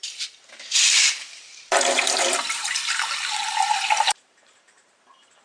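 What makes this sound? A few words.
running water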